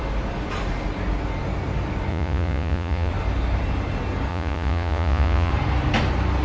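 Steady low rumble of street traffic, with a heavy vehicle running close by and two sharp clicks, one about half a second in and one about five and a half seconds in.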